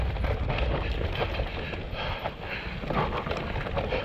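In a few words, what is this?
mountain bike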